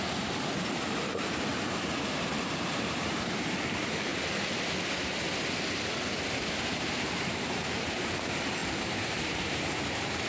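Steady rush of running water from a rocky creek, an even hiss without rhythm, with one brief tap about a second in.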